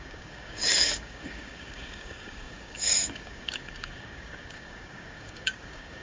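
Underwater sound of a diver's breathing gear: two short hisses about two seconds apart, over a faint steady hiss with a few small clicks.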